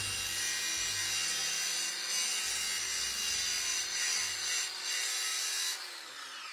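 Angle grinder running with a dense, high whine, then switched off about five and a half seconds in and spinning down with a falling whine.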